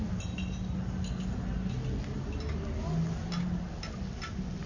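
Oil sizzling on a large flat griddle as omelettes fry, with metal spatulas scraping and clicking against the pan several times.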